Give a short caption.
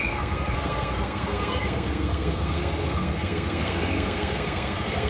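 An engine running steadily at a low, even pitch.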